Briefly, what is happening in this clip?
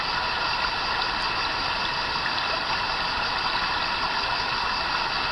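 Small stream running over stones, a steady rushing water noise.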